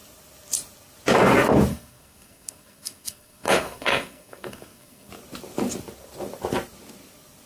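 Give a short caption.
Screwdriver bits and a bit adapter being handled over a plastic bit case: scattered light clicks and clacks of small hard parts.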